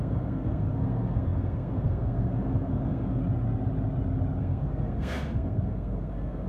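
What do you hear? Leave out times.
Pierce fire engine's diesel engine idling, a steady low rumble.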